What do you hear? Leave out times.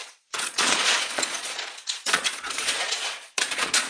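Toys being gathered up and dropped into a toy box: a near-continuous clatter of small knocks and clinks.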